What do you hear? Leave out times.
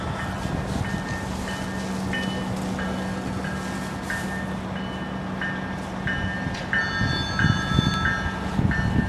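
An approaching passenger train heard at a station.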